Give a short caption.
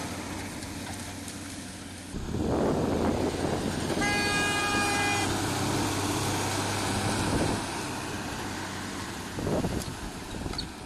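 Renault 155.54 tractor's turbocharged diesel engine working hard pulling a plough, swelling as it comes close and easing off again.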